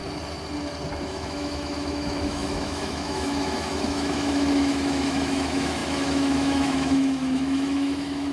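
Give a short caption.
Liebherr 746 crawler dozer's diesel engine running steadily under load, with a slight waver in pitch.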